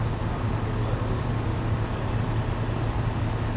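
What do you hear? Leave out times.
Fire engine's engine running steadily: a constant low rumble under a loud, even hiss.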